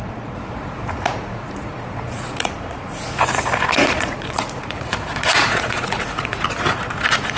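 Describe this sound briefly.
A small cardboard blind box and its packaging being opened by hand.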